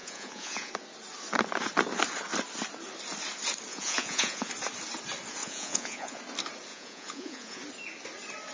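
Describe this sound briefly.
Irregular clicks and rustling from wiring bamboo slats by hand: pliers and tie wire click against the bamboo and the plastic sheeting rustles.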